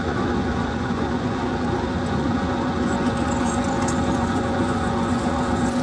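Milling machine spindle running steadily as a freshly hand-sharpened 9/16-inch drill bit cuts into aluminum, making a steady machine hum with a low tone. A faint light scratchy ticking joins in about halfway through.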